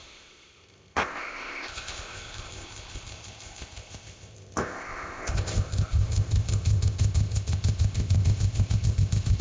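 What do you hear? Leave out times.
MGA's four-cylinder engine being cold started on a temporary fuel bottle.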